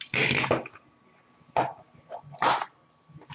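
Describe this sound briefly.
Cardboard trading-card hobby box being handled.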